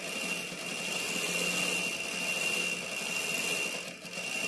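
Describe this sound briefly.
Motor-driven domestic sewing machine, worked by an electric foot pedal, stitching at a steady speed with a constant high motor whine.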